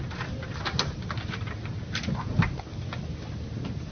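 Handling noises: a few sharp clicks and taps with light rustling, the loudest about a second in.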